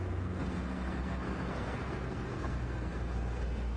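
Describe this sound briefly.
Diesel engines of farm tractors running as a line of them drives past one after another, a steady low engine hum throughout. The engine notes shift in pitch now and then as individual tractors come by.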